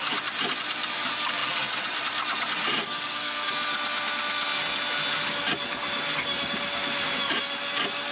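Electric drain-cleaning machine running steadily, with irregular knocks and rattles, working on a kitchen drain line clogged with grease.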